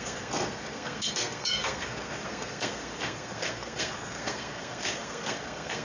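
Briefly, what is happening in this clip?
Hand-hammer blows on a steel punch set in a red-hot ball peen hammer head on an anvil, hot-punching the handle eye.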